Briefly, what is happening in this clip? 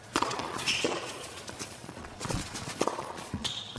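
Tennis rally on an indoor hard court.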